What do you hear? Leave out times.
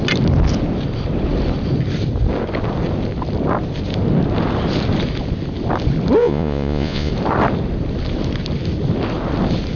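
Skis running and turning through deep powder snow, with a steady rush of wind over the helmet-mounted microphone.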